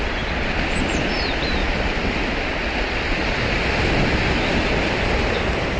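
Steady seaside ambience: a hiss of wind and distant surf, with a low rumble of wind on the microphone. A faint high, falling chirp comes about half a second in.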